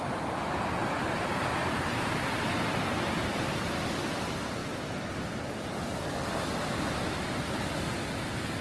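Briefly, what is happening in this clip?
Storm surf on the Black Sea.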